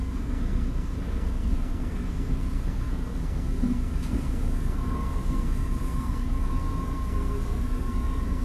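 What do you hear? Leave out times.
DR1000-series diesel railcar running slowly, heard from inside the car: a steady low rumble of the engine and the wheels on the rails.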